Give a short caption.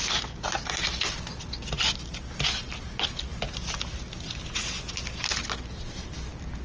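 Paper rustling and crinkling as paper pieces are handled and glued down, with scattered sharp clicks and taps on the work surface.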